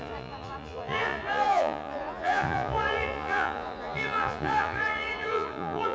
Calçadão de Londrina: Greve geral - Greve geral / General strike
Panorama sonoro: participantes de uma greve geral contra as reformas impostas pelo presidente Michel Temer discursavam com apoio de carros de som enquanto um grupo de manifestantes jogava capoeira em meio aos outros. Muitas pessoas participavam da manifestação com apitos e palavras de ordem. A passeata percorreu toda a extensão do Calçadão, atraindo atenção de pessoas que não participavam dela. O comércio aberto, fechou as portas durante a passagem dos grevistas.
Sound panorama: participants in a general strike against the reforms imposed by the Federal Government were speaking with the support of sound cars while a group of demonstrators played capoeira among the others. Many people participated in the demonstration with whistles and slogans. The march ran along the length of the Boardwalk, attracting attention from people who did not participate. The open trade, closed the doors during the passage of the strikers.
Londrina - PR, Brazil, 28 April